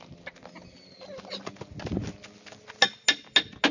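New Holland compact tractor's engine idling with a steady hum. About three seconds in, a quick run of sharp knocks starts, roughly three a second, as a board is worked loose under the shed.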